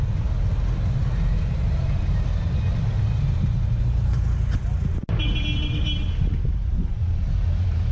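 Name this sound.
street traffic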